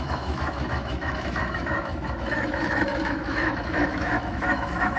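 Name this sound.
steam engine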